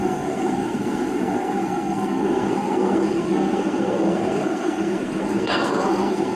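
Sliced onions sizzling steadily in hot oil as they soften, with two light clicks of the stirring spoon against the pot near the end.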